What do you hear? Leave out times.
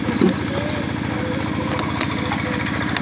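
A steady low motor hum, with several short thumps and a few sharp clicks over it as a freshly caught fish is handled for release.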